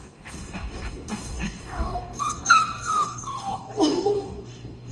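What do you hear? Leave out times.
Cockapoo puppies whining and yipping as they play, with short high calls that bend in pitch.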